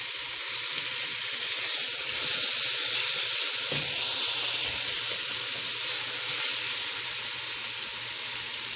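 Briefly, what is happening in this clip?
Chicken pieces sizzling steadily in a stainless steel pot.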